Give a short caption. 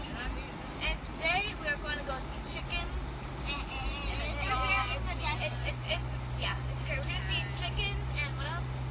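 Low, steady engine and road drone of a moving car, heard from inside the cabin.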